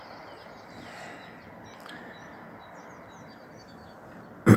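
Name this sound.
vocal sound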